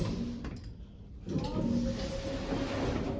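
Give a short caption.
Lift car's automatic sliding doors closing.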